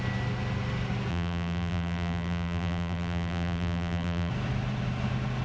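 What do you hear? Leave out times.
Inside the cabin of a 1956 Chrysler Windsor wagon cruising at highway speed: the steady drone of its 354 Hemi V8 mixed with road and wind noise.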